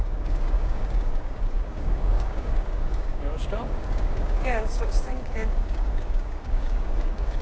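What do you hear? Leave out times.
Steady road and engine noise inside a motorhome's cab while it drives along at speed, with a deep constant rumble underneath.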